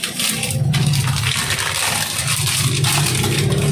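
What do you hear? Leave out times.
Plastic packaging crinkling and rustling as a chrome fuel-tank cover is unwrapped and handled, with scattered small clicks and scrapes over a low background rumble.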